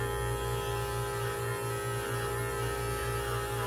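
Electric pet grooming clippers running with a faint, steady hum while trimming a poodle's face.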